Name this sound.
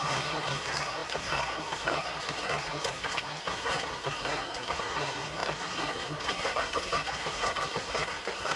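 tractor engine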